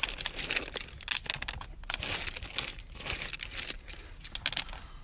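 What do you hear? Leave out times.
Loose stones being pulled and shifted by hand in a rubble pile: stones clinking and knocking against each other, with gravel scraping, in irregular clusters.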